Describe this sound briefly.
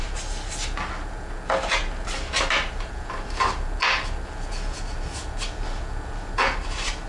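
Light handling clicks and taps as a small steel bolt is fitted into a hole in a plywood board: about half a dozen sharp clicks.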